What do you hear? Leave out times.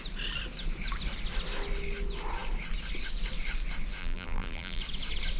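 Birds chirping and insects calling, in many short high chirps over steady high buzzing.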